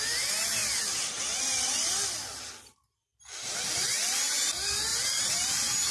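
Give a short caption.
Cordless drill with a 4 mm bit boring a pilot hole into metal for tapping an M5 thread.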